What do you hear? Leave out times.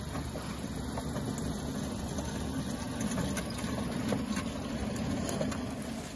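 Loaded hand pallet jack rolling across asphalt: a steady low rumble with scattered light clicks.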